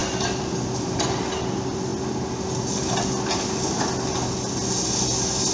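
Excavator diesel engines running steadily, with a few light knocks and clatter from concrete rubble being worked. A hydraulic breaker's rapid hammering cuts off right at the start.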